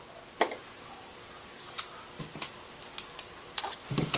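A small piece of aluminum foil crinkling and crackling as fingers handle and fit it, with a sharp click about half a second in, scattered short clicks in the middle and a loud cluster of crackles near the end.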